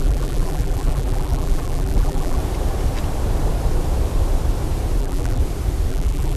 Rue de l'Arnière, Orgerus, France - winter mood
At that time the fields and trees are naked we are in an acoustic free field, the sound can be heard from far away.